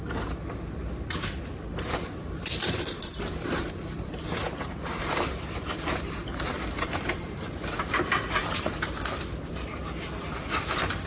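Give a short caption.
Hands handling tools, cloth and an aluminium-foil heat shield on an open motorcycle fuel tank: scattered light clicks, taps and rustles.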